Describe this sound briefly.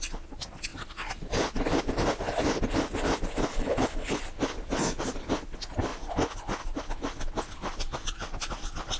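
Stacked potato chips being bitten and chewed: a dense run of sharp, crisp crunching crackles, heavier in a few stretches.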